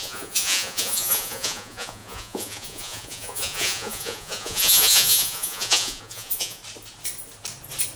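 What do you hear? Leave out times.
Golden retriever and Irish setter breathing hard and sniffing in repeated breathy bursts as they move about, with scuffling and short clicks in between.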